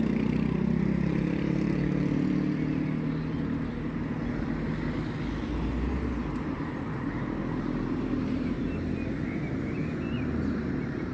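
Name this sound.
vehicle engine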